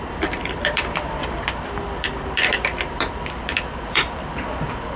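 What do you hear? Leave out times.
Metal spoon clinking and tapping against the glass jar as salt is spooned in over apricot halves: a scatter of sharp, irregular clicks.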